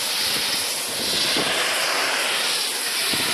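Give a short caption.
Mobile rubble screening plants and an excavator running together: a loud, steady mechanical din of diesel engines and vibrating screens, with uneven surges through the first two-thirds that thin out later.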